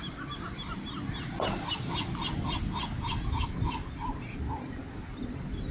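A bird calling in a rapid run of short repeated notes, about five a second, that trails off; a single sharp click comes just as the run starts.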